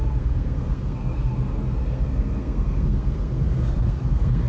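Renault Kwid 1.0's three-cylinder engine running and road rumble heard from inside the moving car's cabin: a steady low drone.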